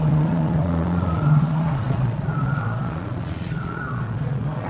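Insects trilling steadily in the background over a low steady hum, with a few short squeaks from a marker writing on a whiteboard.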